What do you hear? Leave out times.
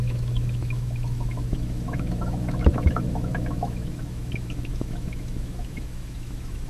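Running, pouring water in a 100-gallon aquarium over a steady low hum, with scattered knocks and clicks.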